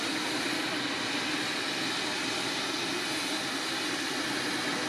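Ornge medevac helicopter running close by: a loud, steady rush of turbine and rotor noise with a faint high whine.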